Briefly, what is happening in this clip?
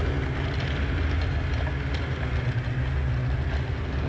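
Snowmobile engine running at a steady, low pitch as the sled rides slowly over packed snow.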